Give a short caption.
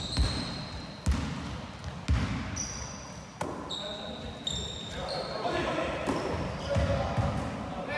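A basketball being dribbled on a hardwood gym floor.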